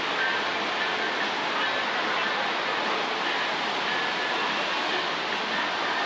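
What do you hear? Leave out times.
A FlowRider standing-wave surf machine's pumped sheet of water rushing up the sloped ride surface and breaking into a constant white-water wave, a steady, unbroken roar of water.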